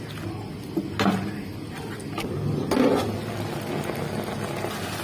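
Two knocks of cooking utensils against a frying pan, about half a second in and about two and a half seconds in, the second the louder. They sit over a faint hiss of fish simmering in sauce, which grows louder through the second half.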